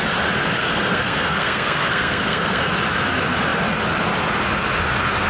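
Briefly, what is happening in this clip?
N700 series Shinkansen trains running through the station at speed.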